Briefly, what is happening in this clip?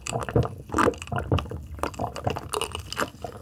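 Close-miked wet eating sounds: irregular squishy mouth clicks and smacks of chewing and swallowing.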